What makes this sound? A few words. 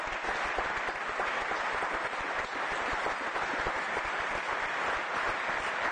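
audience applause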